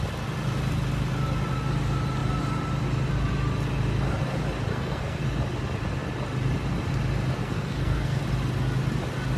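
A steady, low motor hum like an idling engine or generator runs under general outdoor background noise.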